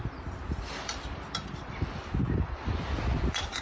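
Handling clicks and light clinks of a Jetboil MiniMo burner and its gas canister being fitted together by hand. There are a few scattered clicks, a quick run of clicks near the end, and some low rumbles of handling.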